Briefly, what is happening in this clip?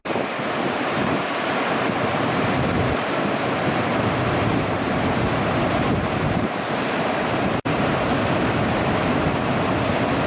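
Steady roar of breaking ocean surf, an even rushing noise, broken by a few very short dropouts.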